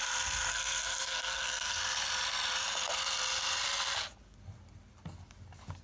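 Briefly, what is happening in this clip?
Polaroid 2000FF 35mm camera's built-in film motor.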